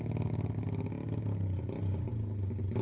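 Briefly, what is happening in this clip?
Built Honda underbone motorcycle's four-stroke single (56 bore, grind cam, stroker crank) running through an open Noo Lamluka racing exhaust, idling and revved up and back down several times, with sharp cracks scattered throughout.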